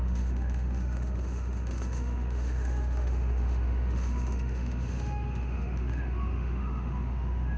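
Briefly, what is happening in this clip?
Mister Softee ice cream truck's engine running with a steady low hum as the truck drives slowly away down the street.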